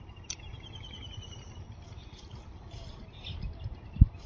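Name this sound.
water splash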